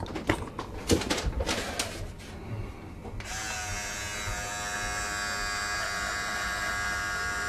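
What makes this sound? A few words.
hair trimmer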